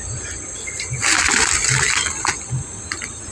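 Plants rustling and crackling for about a second, as they are pushed through or trodden, with a sharp snap just after and a few faint clicks. Steady high insect chirring runs underneath.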